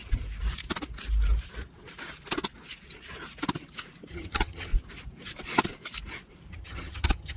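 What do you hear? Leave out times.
Plastic drinking straws being handled and laid down on carpet: faint, scattered light clicks and rustles.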